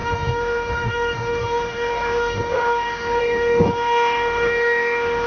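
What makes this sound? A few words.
siren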